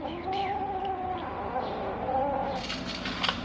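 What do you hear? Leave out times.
Kittens meowing.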